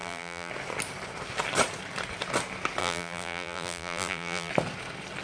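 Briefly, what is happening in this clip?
Thick tomato sauce with mince and vegetables being poured into and stirred around a large non-stick pan with a silicone spatula: wet squelching and slopping with scattered irregular knocks of the spatula against the pan.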